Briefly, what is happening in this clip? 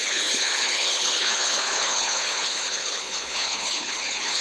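Fuel tanker truck driving past: a steady, even rushing noise with almost no deep rumble.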